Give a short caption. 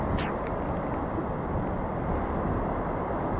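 Waterfall: falling water making a loud, steady rushing noise.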